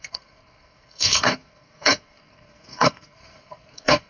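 A spoon knocking against the side of a kadai while thick curry gravy is stirred. A quick cluster of knocks comes about a second in, then single knocks about once a second.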